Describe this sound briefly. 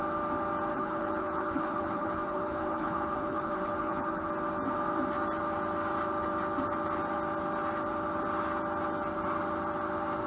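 80-watt CO2 laser cutter running with a steady hum made of several fixed tones over a light hiss.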